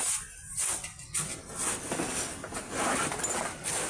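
Sacks rustling and knocking as they are lifted and set down in a truck's cargo box. There is a sharp rustle a little under a second in, then scattered softer rustles and thuds.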